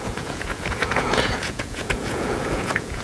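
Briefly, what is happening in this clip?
Gloved hands packing and shaping raw ground pork sausage meat into a patty in a disposable aluminium foil pan: soft handling noise with scattered light clicks and crinkles.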